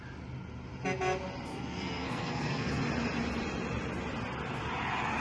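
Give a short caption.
A semi truck pulling an aluminium livestock trailer passes close by, its engine and tyre noise swelling as it goes past.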